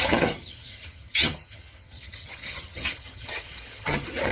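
Rustling and scraping as bread and a scoop of feed mix are put into a wooden rabbit hutch, with a sharp knock about one and a half seconds in.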